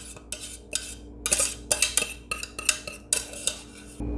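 Metal saucepan clinking and scraping in a string of short, irregular strokes as thick gravy is poured out of it over meat patties in a casserole dish.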